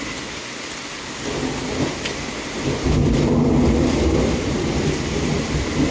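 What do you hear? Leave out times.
Thunder rumbling over steady rain.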